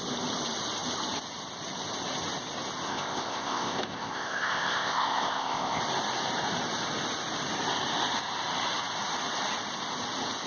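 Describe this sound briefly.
Hailstorm.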